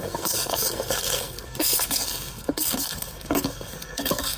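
Rice poured into a large metal cooking pot of boiling meat stock (yakhni): a soft rushing patter for about the first second and a half, then a string of sharp knocks and clinks against the pot, a few of them ringing briefly.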